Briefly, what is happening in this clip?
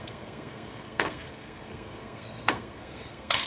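Irregular light clicks and knocks from a dog moving with a long branch held crosswise in its mouth, with its collar tag jingling.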